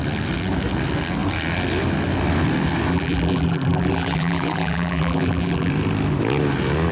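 Several motocross bike engines running and revving on the track, their drone overlapping. About halfway through one bike's engine climbs and drops sharply in pitch as it accelerates and backs off.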